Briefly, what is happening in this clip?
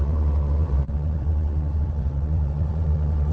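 Cabover semi truck's diesel engine drone and road noise heard inside the cab while cruising on the highway.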